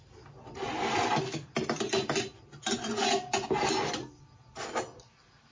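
Forks scraping and stirring curry noodles on steel plates, a run of short rasping, clicking bursts from about a second in, with one last click near the end.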